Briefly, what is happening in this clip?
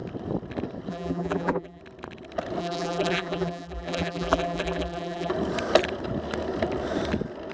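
Bicycle ridden on a paved trail: steady tyre noise on asphalt with frequent clicks and rattles from the bike, and wind on the microphone.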